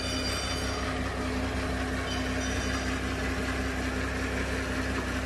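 Komatsu forklift engine idling with a steady low rumble and hum.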